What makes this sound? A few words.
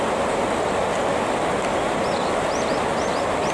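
river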